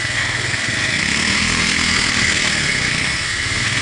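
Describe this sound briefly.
Arctic Cat quad bike's engine running under way on a dirt track, its engine speed and loudness rising and easing off several times.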